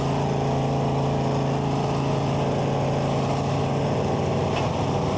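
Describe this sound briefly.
Combine harvester's engine running loud and steady, heard close up from inside its cab, its pitch sagging and coming back up several times.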